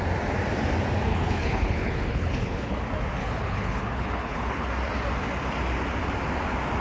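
Road traffic on a city street: a steady, even low rumble with no distinct single events.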